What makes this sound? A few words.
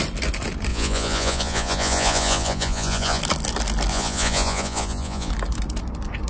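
plastic packaging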